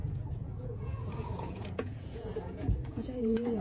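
Eating at the table: a metal fork and spoon scraping and clicking against a ceramic plate of tea leaf salad, with two sharp clicks, the second about a second after the first. A person's voice sounds briefly near the end, louder than the utensils.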